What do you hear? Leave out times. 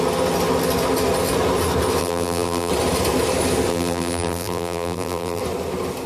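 Electric yarn cone winder running steadily as it rewinds yarn onto a cone.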